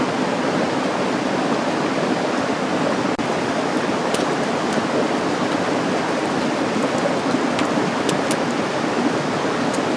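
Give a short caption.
A steady rushing noise like running water from a stream, unbroken throughout.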